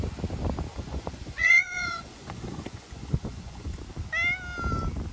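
Stray domestic cat meowing twice, two short calls about three seconds apart, each ending on a slight downward bend. Under them, strong wind buffets the microphone with an uneven low rumble.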